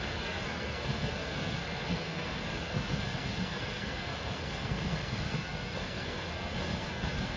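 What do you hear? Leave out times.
Container freight train wagons rolling past at speed: a steady, continuous noise of wheels running on the rails.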